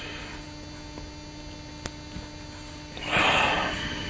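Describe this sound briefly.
Steady low electrical mains hum.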